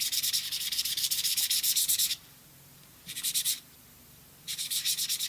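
Gloved fingers rubbing fine abrasive stropping paste into the face of a leather strop with quick back-and-forth strokes, a dry hissing scuff. It comes in three spells, a long one first, then a short one and another near the end, with brief pauses between.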